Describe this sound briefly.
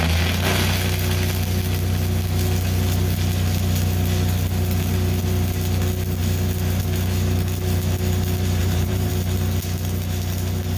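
Stick (SMAW) welding arc burning continuously on steel, a steady crackle and hiss over the constant low drone of the welding machine.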